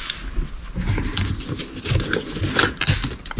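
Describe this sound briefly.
Microfiber cloth wiping the inside of a car windshield with isopropyl alcohol: soft, uneven rubbing and scuffing with small clicks.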